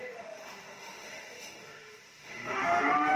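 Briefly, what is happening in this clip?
Cattle mooing.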